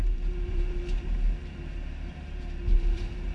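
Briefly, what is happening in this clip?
Mini excavator's diesel engine running under hydraulic load as the machine digs and swings, its note swelling and easing with the work.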